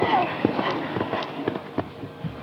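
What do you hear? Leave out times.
Hooves of a show-jumping horse cantering on a sand arena: a quick run of faint, soft thuds. Faint voices can be heard behind them.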